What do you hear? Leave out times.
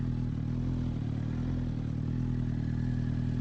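2019 Suzuki GSX-R 750's inline-four engine idling steadily through an M4 full exhaust system with the catalytic converter deleted.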